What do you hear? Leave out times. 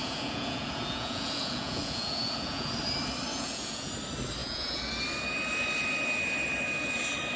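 Jet trainer's turbine engine starting up.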